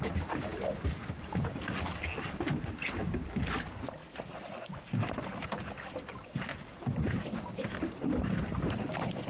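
Small waves slapping and knocking irregularly against the hull of a drifting fishing boat, with water splashing along the side.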